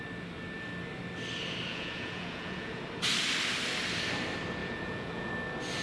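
Inside the car of a Nankai 9000 series electric train: a steady low hum with a thin high whine, broken by sudden bursts of hiss, the loudest starting about halfway through and lasting about a second, a softer one near the start and another near the end.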